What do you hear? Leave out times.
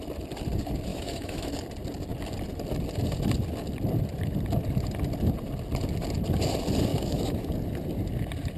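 Mountain bike riding fast over loose volcanic cinders and rock, heard from a camera on the bike or rider: a continuous low rumble and crunching of the tyres on the gravel, with the bike rattling over the bumps.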